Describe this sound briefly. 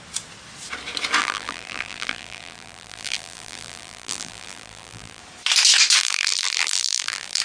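Aerosol can of heat-resistant spray paint: a short spell of rattling, typical of the can being shaken.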